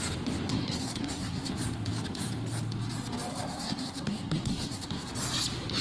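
Chalk writing on a chalkboard: a run of short, irregular scratches and taps as letters are written.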